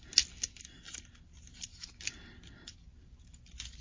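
Small plastic clicks and rubbing from an S.H. Figuarts action figure's joints being worked by hand, with the loudest click about half a second in and a brief scrape around the middle.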